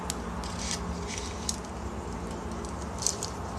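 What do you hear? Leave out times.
Soft clicks and rustles of a ceramic mug being handled and sipped from.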